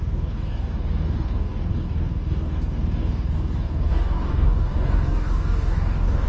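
Fishing boat's engine idling steadily with a low, even rumble, louder and heavier from about three and a half seconds in.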